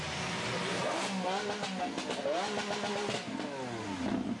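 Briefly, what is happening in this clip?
The V12 of a Hamann Lamborghini Aventador LP760-4 Nervudo with a straight-piped, catless exhaust, running at low revs as the car drives past, its pitch rising and falling a little.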